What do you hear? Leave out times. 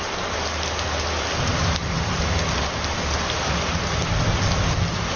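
Steady rain falling on a wet street: a dense, even hiss, with low rumbles swelling and fading underneath several times.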